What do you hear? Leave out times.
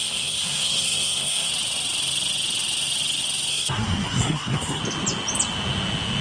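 Cicadas singing.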